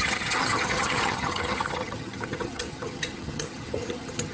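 Liquid kutsinta batter poured through a sieve into a bowl, a pouring trickle that tapers off after about two seconds; this is the batter being strained a second time. A few light clicks follow near the end.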